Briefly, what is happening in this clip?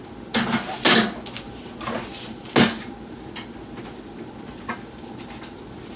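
Handling noise of things being moved and set down.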